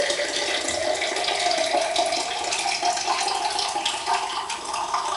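Water running from the tap of a ceramic bottled-water crock dispenser into a drinking glass, its pitch slowly rising as the glass fills. It cuts off near the end as the tap is closed.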